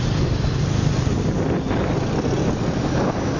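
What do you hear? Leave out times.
John Deere 5715 tractor's four-cylinder diesel engine running steadily at road speed, mixed with traffic noise and wind on the microphone of a vehicle moving alongside.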